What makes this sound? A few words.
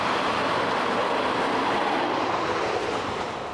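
train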